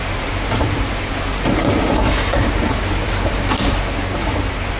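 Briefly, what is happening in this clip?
Wooden clothespins being clipped onto a wire wreath frame: about four faint, separate clicks of wood on wire, with light scuffing in between.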